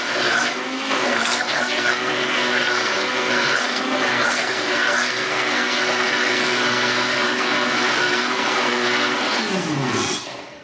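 Electric blender running steadily while blending fruit puree, then switched off about nine and a half seconds in, its motor whine falling in pitch as it winds down.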